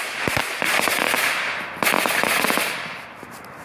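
Firecracker chain, lit from both ends, going off as a rapid string of sharp bangs, then a second rapid string about two seconds in, dying away about three seconds in.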